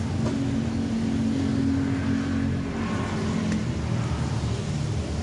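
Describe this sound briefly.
Steady road traffic rumble.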